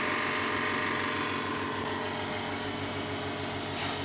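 Vacuum pump of a DZ series chamber vacuum sealer running steadily, pulling the air out of the closed chamber during the vacuum stage of the cycle. A faint click comes about two seconds in.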